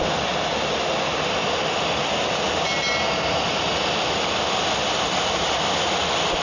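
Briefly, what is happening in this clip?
Jet airliner engines running on the runway, a loud, steady rushing noise that holds throughout.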